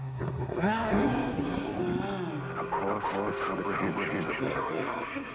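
Wordless, layered voices wailing and moaning with wavering, sliding pitch over a steady low electrical hum. The hum drops out about halfway through, and the sound turns duller as if cut to another recording.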